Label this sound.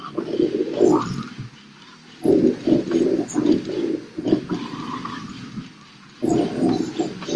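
growling voice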